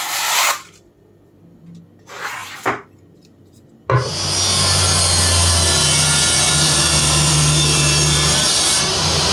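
Two quick scraping strokes of a steel knife blade drawn along an object, then, from about four seconds in, a table saw running steadily and cutting wood.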